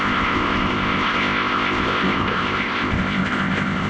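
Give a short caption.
Honda CRF250L single-cylinder four-stroke engine at steady cruising speed on asphalt, mixed with rushing wind on an action camera's microphone.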